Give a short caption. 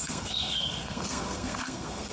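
Wild birds chirping and calling now and then over a steady outdoor hiss.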